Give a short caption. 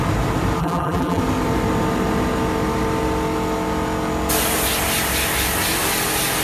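Pressure washer running.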